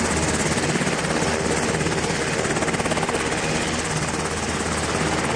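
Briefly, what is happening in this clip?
UH-60 Black Hawk helicopter running, its rotors giving a steady low beat as it hovers low.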